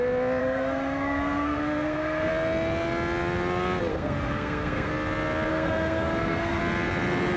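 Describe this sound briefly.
Honda CBR1000RR Fireblade inline-four with a Yoshimura exhaust, heard from the rider's seat over wind rush.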